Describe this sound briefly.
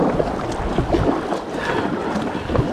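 Perception kayak being paddled across a lake.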